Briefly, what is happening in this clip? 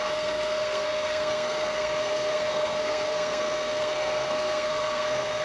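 Old metal lathe running steadily with a constant whine, turning a bronze workpiece.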